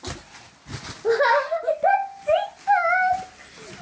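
A young child's high-pitched wordless calls, several rising and falling wails in a row, after a soft thump on a mattress just after the start.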